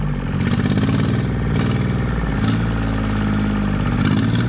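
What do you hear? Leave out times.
An engine running, its pitch rising and falling several times, with some clatter.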